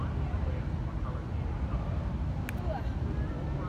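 A single sharp click of a putter striking a miniature-golf ball, about two-thirds of the way in, over a steady low background rumble and faint distant voices.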